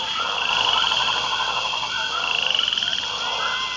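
Rapid trilling animal calls: one trill about a second in and a second, slightly rising trill about two and a half seconds in.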